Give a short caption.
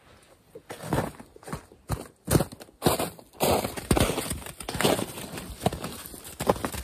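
Cattle in a pen.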